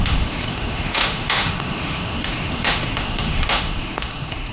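Firewood crackling and popping in a wood-burning stove: irregular sharp pops, the two loudest close together about a second in, fading out at the end.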